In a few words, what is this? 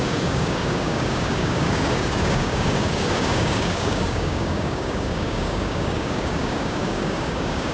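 ocean waves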